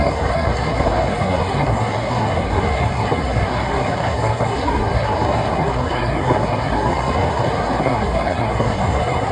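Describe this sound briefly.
Homemade metal-melting furnace running at full fire while melting aluminum scrap: the burner and flames make a loud, steady rushing noise that never lets up.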